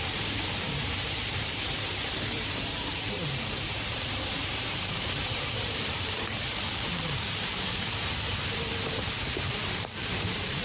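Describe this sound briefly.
Steady hiss of room noise around an N-scale model railway layout with N700S shinkansen models running on the track.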